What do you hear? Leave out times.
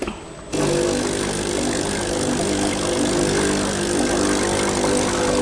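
Gaggia Anima Prestige coffee machine's pump running during its descaling cycle, pushing water and descaling solution through the system: a steady buzz with a hiss of water.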